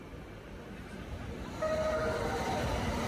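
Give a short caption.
Keikyu electric commuter train passing close by.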